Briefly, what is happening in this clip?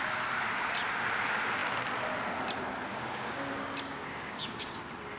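Small birds chirping in short, high notes scattered throughout, over a steady rushing background noise that swells and fades.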